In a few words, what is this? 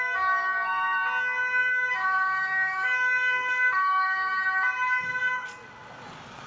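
ambulance siren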